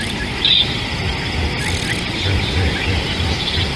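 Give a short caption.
Steady chorus of insects chirring and chirping in the bush.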